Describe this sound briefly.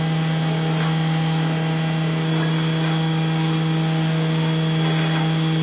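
Small desktop CNC PCB milling machine running a job.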